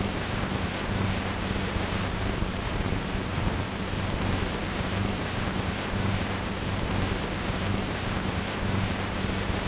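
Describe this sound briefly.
A steady rushing noise with a low hum beneath it, unchanging in level.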